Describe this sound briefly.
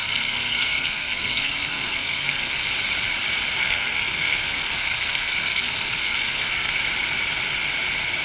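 Jet boat running fast on a river: a steady high-pitched engine and jet drone over rushing water, with wind buffeting the microphone.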